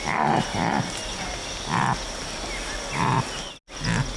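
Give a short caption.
Antelope calling.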